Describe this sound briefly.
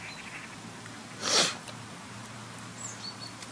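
Mostly quiet, over a low steady hum.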